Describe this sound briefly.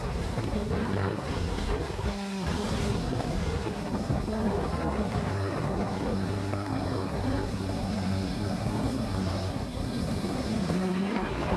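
3DR Solo quadcopter's electric motors and propellers running in flight, a steady buzzing hum whose pitch wavers as the motors change speed, with wind buffeting the microphone. Heard close up from the camera carried on the drone.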